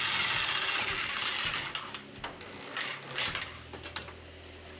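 Corded electric sheet-metal shears cutting 0.090-inch aluminum sheet with a steady, high buzzing cut that stops about two seconds in. A few short bursts follow as the cut is trimmed.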